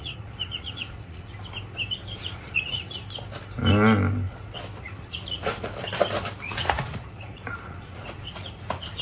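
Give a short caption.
Young chicks peeping over and over in short high chirps, with occasional rustling of feathers and handling, over a steady low hum.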